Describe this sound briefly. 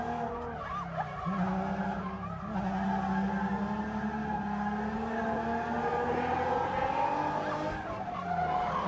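Drift car's engine revving up and falling back again and again as the car slides sideways, with tyres skidding and squealing.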